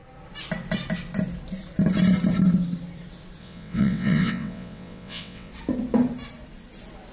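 Lovebird chicks in a nest box: scratching and clicking in the nesting material, with three short raspy calls about two, four and six seconds in.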